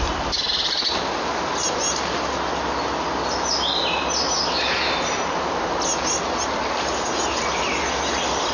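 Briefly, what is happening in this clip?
Nestling birds making rapid, high-pitched calls in repeated bursts.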